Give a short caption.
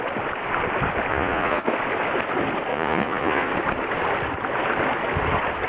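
Shallow stream water rushing steadily close by, with a few faint knocks.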